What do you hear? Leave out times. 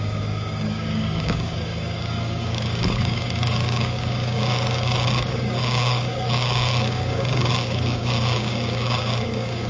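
Onboard sound of a motorcycle riding at steady cruising speed: a steady low engine drone with wind on the microphone.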